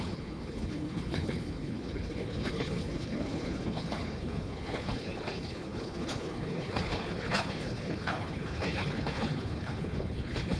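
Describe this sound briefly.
Pacific National intermodal freight train's container wagons rolling past at close range: a steady rumble of wheels on rail, with a few sharp clacks.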